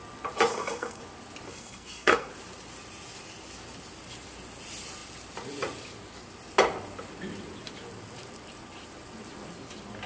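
Pork chops sizzling in a frying pan over a gas burner, a steady hiss, broken by a few sharp metal clanks of the pan and utensils against the stove, the loudest about a second, two and six and a half seconds in.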